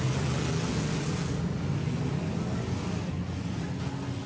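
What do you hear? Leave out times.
Engines of several compact demolition-derby cars running and revving together as they drive around the arena and hit each other, a dense mix of engine noise that rises and falls.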